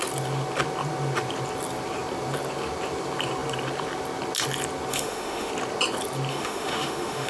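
A person chewing a mouthful of crispy shrimp tempura sushi roll with the mouth closed: faint, scattered crunches and clicks, over a faint steady hum.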